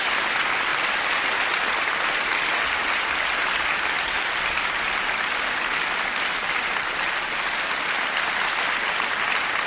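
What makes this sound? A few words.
applause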